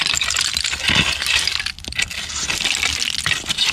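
Long-handled rake scraping through dirt and a layer of broken glass bottles, the glass clinking and rattling in many small sharp clicks over the grating of the soil.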